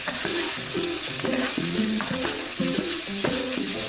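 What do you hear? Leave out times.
Boiled rice and chopped vegetables sizzling steadily in hot oil in a non-stick kadai, being stir-fried into veg fried rice. A wooden spatula turns and scrapes them against the pan, adding light scrapes and taps.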